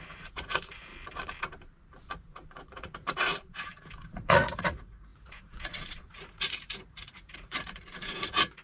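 Irregular clicks, taps and small metal rattles of hands working a throttle lock and its cable into place under a semi truck's dash, with the sharpest knock about four and a half seconds in.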